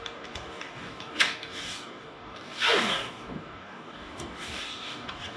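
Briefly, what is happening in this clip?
Blue painter's tape being pulled off the roll and pressed down by hand around a plastic headlight lens: a series of short scratchy rips and rubs with a few light clicks and taps between them.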